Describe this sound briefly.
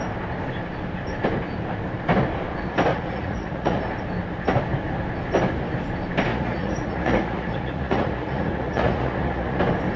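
Running sound inside a JR East 651 series limited express motor car (MoHa 650) at speed, with a steady rolling rumble and motor hum from its MT61 traction motors.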